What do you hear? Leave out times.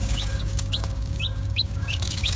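Brahma chicks peeping softly, with many short, high, rising cheeps scattered throughout and light clicks as they peck at a feed dish. A steady low hum runs underneath.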